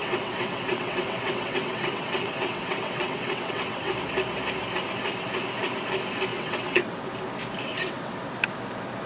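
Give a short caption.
Copper wire of a homopolar motor spinning around a C battery on neodymium magnets, ticking rapidly and evenly where it rubs the magnet stack.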